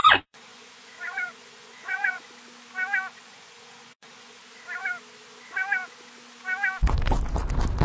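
Quail calling: a short, wavering call repeated about once a second, six times, over a faint hiss. About seven seconds in it gives way abruptly to loud rustling and crunching.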